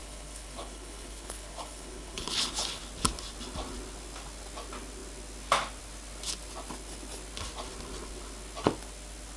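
Small steel bolts and nuts clicking and scraping against a model locomotive connecting rod's big end as they are fitted by hand: light handling rustle with three sharp ticks a few seconds apart.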